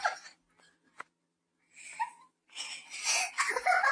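A woman laughing excitedly in short bursts, with a louder burst near the end.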